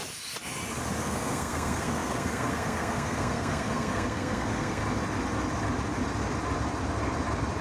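GEU-40 diesel-electric locomotive standing with its engine idling, heard close up as a steady, loud rumble.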